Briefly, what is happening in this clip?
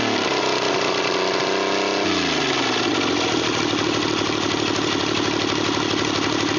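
Homemade three-cylinder engine, built from three 5 hp Briggs & Stratton flathead engines chained together and firing evenly, running and being revved up and down several times by hand.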